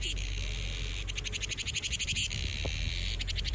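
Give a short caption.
Cicada singing in repeated phrases.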